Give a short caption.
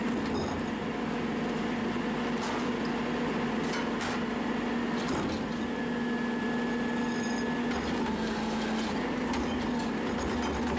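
Isuzu rear-loader garbage truck running its hydraulics, a steady hum and whine from the engine and hydraulic pump that shifts in pitch a few times as the packer blade and cart tipper work under load. A few sharp metal clanks come through now and then.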